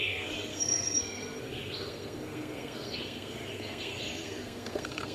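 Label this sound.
songbird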